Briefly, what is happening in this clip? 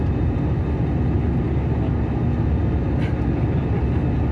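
Steady cabin noise of an airliner in flight: an even, unbroken rush of engine and airflow noise, heaviest in the low range.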